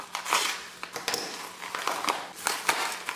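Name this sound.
paper envelope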